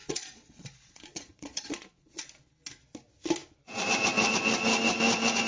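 A few knocks and clicks as the steel mixer-grinder jar and its lid are handled and fitted. About three and a half seconds in, the mixer grinder's motor starts and runs steadily with a high whine, grinding soaked rice and urad dal into idli batter.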